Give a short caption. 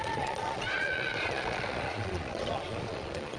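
Drawn-out shouted calls from soft tennis players, several of them rising and falling in pitch, with a few faint knocks.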